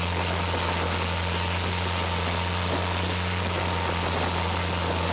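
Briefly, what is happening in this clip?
Long-tail river boat's engine running steadily at speed, a constant low drone, with water and wind rushing past the hull.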